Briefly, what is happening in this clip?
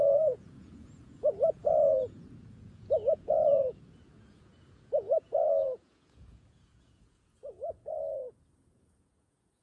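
Dove cooing.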